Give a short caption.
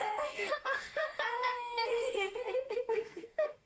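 People laughing hard.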